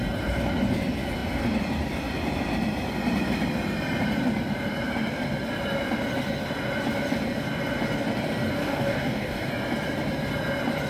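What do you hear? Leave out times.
Diesel-hauled KiwiRail freight train running past at a level crossing: the locomotive.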